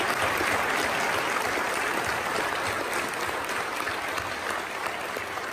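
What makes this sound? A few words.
crowd applause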